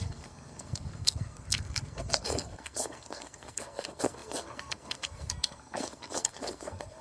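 A person eating close to a clip-on microphone: chewing and smacking, with short irregular clicks of wooden chopsticks against a ceramic bowl as rice is shovelled from the bowl to the mouth.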